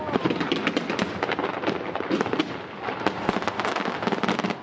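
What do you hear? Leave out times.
Aerial fireworks going off in a dense, continuous barrage of bangs and crackles, with people's voices mixed underneath.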